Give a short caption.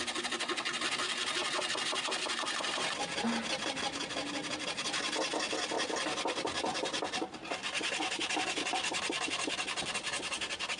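Hand-scouring the surface of a forged iron thali plate with an abrasive: rapid back-and-forth scratchy rubbing on the metal, with a few short pauses. A few sharp knocks come before the rubbing starts.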